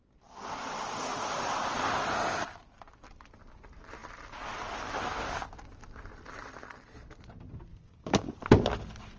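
Car tyre crushing nests of dried vermicelli pasta on asphalt: a dense crackling crunch for about two seconds, then a second, quieter crunch. Near the end come two sharp cracks about half a second apart, the loudest sounds, as the tyre crushes a small packaged object.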